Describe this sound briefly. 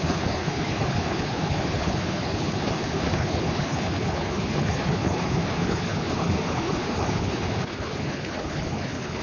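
Shallow mountain stream rushing steadily over rocks and through the arches of a low stone footbridge, a continuous even wash of water.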